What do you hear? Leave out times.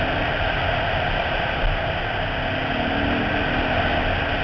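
Dirt bike engine running at speed, its note climbing and dropping again and again as the throttle opens and closes, under heavy wind rush on a helmet-mounted camera.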